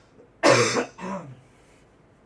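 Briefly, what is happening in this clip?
A person clears their throat with a cough.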